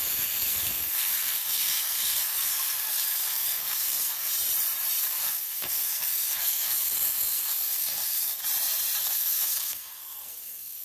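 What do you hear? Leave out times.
Plasma cutter cutting steel bar: a loud, steady hiss of the air-plasma arc.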